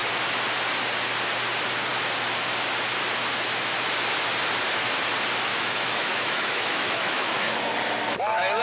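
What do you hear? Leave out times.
CB radio receiving long-distance skip signals. A steady hiss of band static runs throughout.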